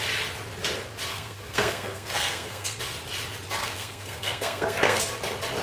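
An old, worn paint brush sweeping ash off a metal stove ash pan into a bucket: a run of short, irregular brush strokes, the loudest about five seconds in.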